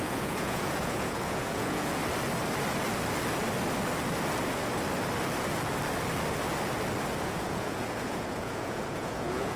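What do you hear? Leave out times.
Piaggio Typhoon scooter's two-stroke engine with a Malossi 172 cc kit, running at speed with a steady engine note.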